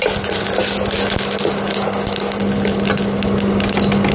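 Cumin, mustard seeds, dried red chilli, curry leaves and garlic sizzling in hot oil in a stainless steel pan, with scattered crackles and pops, while a wooden spatula stirs them. A steady low hum runs underneath.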